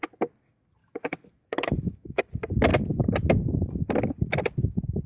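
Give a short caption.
Rustling and crackling of dry reeds, twigs and plastic litter being pulled out of the undergrowth by hand.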